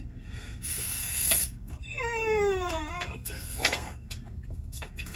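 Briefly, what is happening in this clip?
A man's breathing under strain while bench-pressing a barbell for reps.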